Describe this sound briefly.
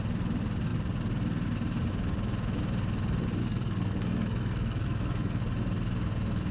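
Small outboard motor on a skiff running steadily under way. Its low engine note shifts slightly a couple of times.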